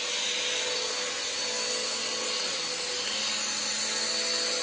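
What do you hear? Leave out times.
Bissell PowerForce Compact 23T7-V bagless upright vacuum running while pushed back and forth over carpet.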